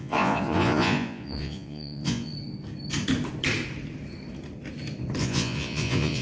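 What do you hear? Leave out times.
Close handling noises from wiring a modular switch plate: scattered clicks, scrapes and rustles of a screwdriver, stiff insulated wire and the plastic plate.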